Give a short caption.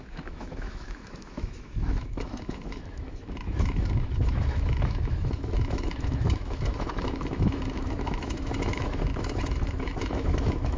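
Mountain bike riding fast down a loose dirt trail: tyres rolling over dirt and wind rumbling on the rider's camera microphone, with frequent rattles and knocks from the bike over bumps.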